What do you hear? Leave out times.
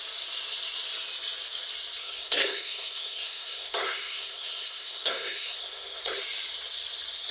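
Chicken with onion, garlic and tomato frying in oil in an aluminium wok, a steady sizzle.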